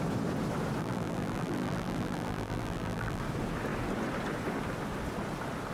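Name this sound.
thunderstorm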